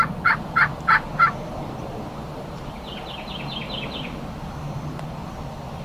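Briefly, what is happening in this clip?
Wild turkey yelping.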